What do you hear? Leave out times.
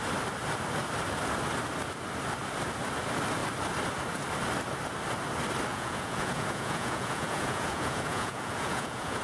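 Hailstorm: a dense, loud, steady clatter of countless hailstones striking the ground and hard objects.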